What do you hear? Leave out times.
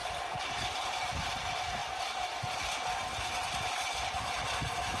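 A steady engine-like mechanical drone, with irregular low thumps throughout.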